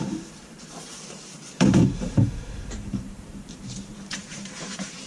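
A clipboard being handled and set down on a workbench: a sharp knock about two seconds in, a second knock half a second later, then a few light clicks and rustling.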